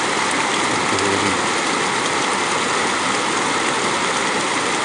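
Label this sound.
stream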